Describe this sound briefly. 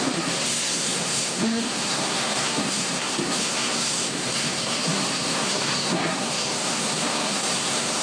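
Sawmill band headrig and its Stowell log carriage running, sawing a log: a loud, steady rushing noise with a few faint steady tones.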